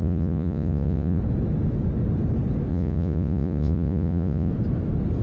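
Airliner cabin noise heard inside the cabin: the steady low rush of the engines and airflow in flight.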